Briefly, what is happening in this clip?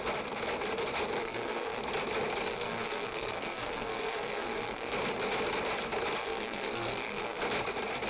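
A cloudburst of very heavy rain drumming on the car's roof and windscreen. It is a dense, steady din, loud enough to overload the recording.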